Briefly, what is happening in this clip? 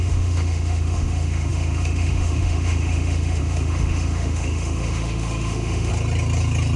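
Mercury Racing 300R outboard idling steadily while run on a garden-hose flush out of the water.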